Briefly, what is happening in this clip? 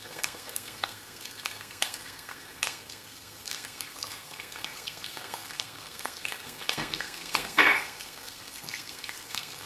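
Breadcrumb-coated cutlets deep-frying in hot ghee in a kadhai, a steady sizzle scattered with small crackles and pops as each one goes into the fat.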